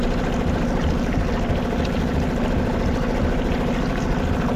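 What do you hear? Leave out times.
Steady boat-engine drone with water sloshing and trickling around a kayak on the sea.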